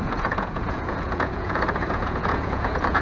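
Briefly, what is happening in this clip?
A minibus engine running under way, a steady low rumble with scattered knocks and rattles.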